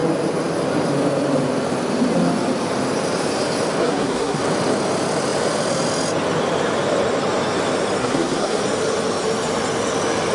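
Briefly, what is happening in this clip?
Steady running noise of radio-controlled model trucks driving on a layout, over the background din of an exhibition hall.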